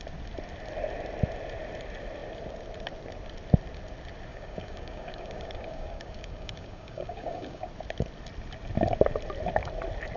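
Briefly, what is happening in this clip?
Muffled underwater gurgling and water movement picked up by a submerged camera, swelling and fading, with scattered sharp clicks and knocks.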